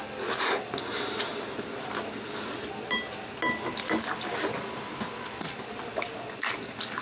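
Wooden chopsticks tapping and clicking against a porcelain bowl and plate, several sharp taps, a few with a brief ring, the loudest about six seconds in, amid soft chewing.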